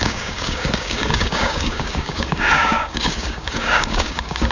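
Ibis Ripmo V2 full-suspension mountain bike rattling over a rocky, pebbly trail: a rapid, irregular clatter of tyre and frame knocks.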